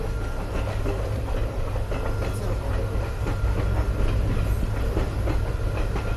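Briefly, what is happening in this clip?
Passenger express train running along the track: a steady low rumble of wheels on rails with irregular clicks and clacks from the coaches.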